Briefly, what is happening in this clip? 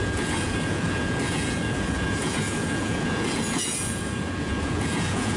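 CN freight train cars rolling past at close range, wheels clicking over the rail joints, with a steady high-pitched wheel squeal.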